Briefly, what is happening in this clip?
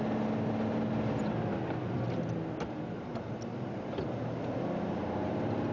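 Isuzu Giga dump truck's 380 PS diesel engine pulling steadily, heard from inside the cab.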